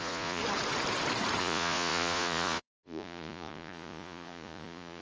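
Rushing stream water, a steady hiss. It cuts off suddenly about three seconds in and comes back quieter, with a few faint high chirps.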